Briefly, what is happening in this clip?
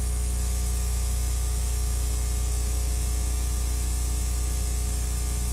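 Steady electrical mains hum with a buzz of evenly spaced overtones over a constant hiss, and no other sound: the background noise of an old documentary film soundtrack.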